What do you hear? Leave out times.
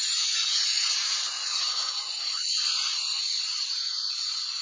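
Compressed air hissing out of a Hatsan Flash PCP air rifle's air cylinder through its opened bleed screw as the cylinder is degassed.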